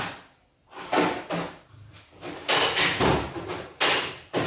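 A string of sharp metallic clanks and clatters, about seven in all, of hand tools being rummaged through and knocked together while someone searches for a tool.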